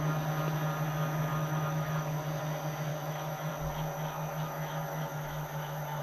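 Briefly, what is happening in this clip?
Small metal lathe started up and running with its four-jaw chuck spinning, taking a light spring pass on a cut thread.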